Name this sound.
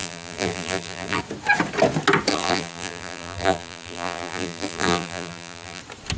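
electrical connector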